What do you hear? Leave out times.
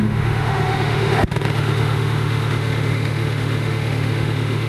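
A sailing yacht's inboard engine running steadily, heard close up inside its engine compartment.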